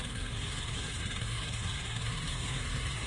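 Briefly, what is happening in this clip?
Walk-behind mini combine harvester running steadily as it cuts and threshes rice.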